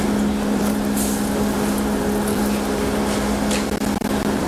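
A steady low hum with a constant background hiss, with a few faint rustles.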